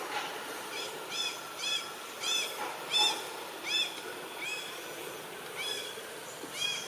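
Baby monkey crying: a faint series of short, high, arching squeals, about two a second at first, then more spaced out toward the end.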